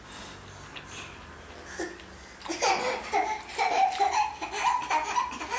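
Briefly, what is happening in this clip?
Light clicks of chopsticks and dishes.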